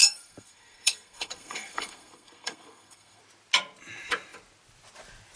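Scattered metal clicks and knocks of a wrench working the loosened hydraulic drain plug on a Case 580E backhoe. The loudest knock comes about four seconds in.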